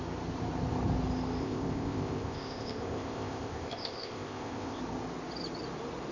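Honey bees buzzing at a crowded hive entrance, a steady hum with a louder swell of buzzing about a second in. A few faint, short high chirps come through over it.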